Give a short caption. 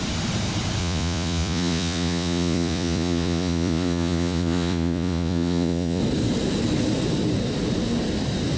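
A Peterbilt dump truck's diesel engine running, heard from inside the cab, with a steady whine over the low rumble as the bed is being raised.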